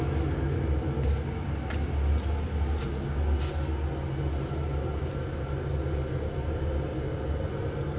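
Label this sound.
gas burner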